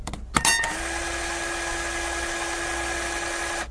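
A single sharp click a little over half a second in, after a few faint ticks, then a faint steady hum with a low tone running under it that cuts off suddenly near the end.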